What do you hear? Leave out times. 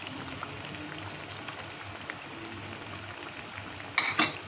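Potato cutlets frying in hot oil: a steady sizzle. A few short sharp clicks break it.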